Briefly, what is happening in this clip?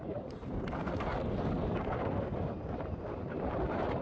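Wind buffeting the microphone.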